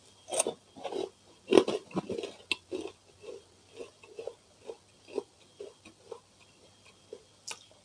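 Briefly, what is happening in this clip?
A person biting and chewing crunchy food close to the microphone.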